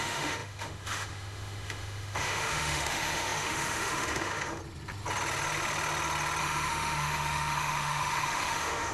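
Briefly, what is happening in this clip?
Lumberjack wood lathe running with a steady motor hum while a turning tool roughs down a spinning firewood log, the tool's cutting sound rough and continuous as shavings fly.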